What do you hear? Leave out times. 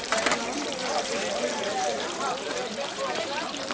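Steady sizzling hiss of a deep fryer's hot oil.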